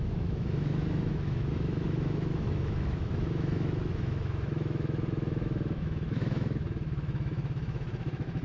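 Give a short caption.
Onboard sound of a Jr Animal racing kart's single-cylinder four-stroke engine running at a fairly steady speed, with wind and road noise.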